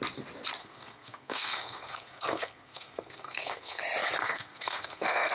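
Origami paper being folded and creased by hand into box pleats: irregular crinkles and crackles of the paper.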